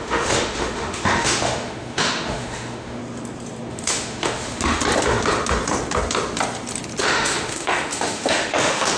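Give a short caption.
Quick running footsteps thudding down stairs and across a hard floor, an irregular run of knocks and taps over a low steady hum.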